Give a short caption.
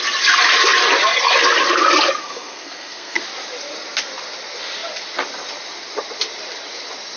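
Fiddlehead fern stalks being snapped by hand, heard as scattered sharp snaps.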